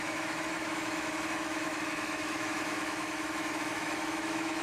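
Cäsar orchard spraying robot running steadily as it drives along the tree row spraying: an even engine and spray-blower noise with a constant hum.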